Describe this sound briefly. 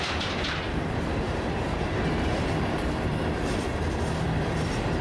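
A freight train of Herzog ballast hopper cars rolling past close by: a steady rumble of the cars with a regular clickety-clack of the wheels over the rail joints.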